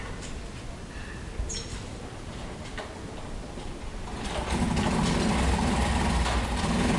The sound of a motorbike in the background.
Kerkira, Greece, 16 April 2019